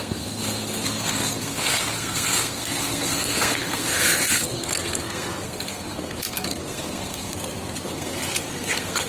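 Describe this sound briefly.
Cord being wrapped and pulled tight around crossed branches to lash a camp-frame joint: intermittent rustling, brushing leaves and light knocks and clicks. A faint steady low hum runs underneath.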